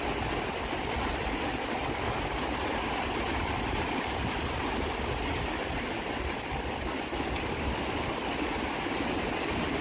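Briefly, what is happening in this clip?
Ocean surf breaking and washing up a sandy beach.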